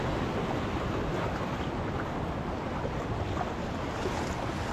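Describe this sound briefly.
Ocean surf in the shallows: waves breaking and water washing and swirling, a steady rushing noise with some wind buffeting the microphone.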